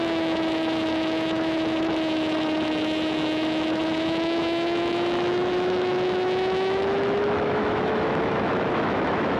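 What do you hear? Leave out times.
Onboard sound of a 2007 Honda CBR600RR's inline-four racing engine at high revs, over loud wind rush.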